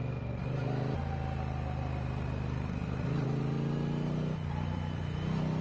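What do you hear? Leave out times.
Triumph Speed Twin 900 parallel-twin engine under way.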